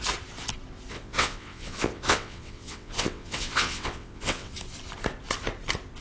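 Tarot deck being shuffled by hand: a run of irregular light clicks and flicks of cards, a few a second.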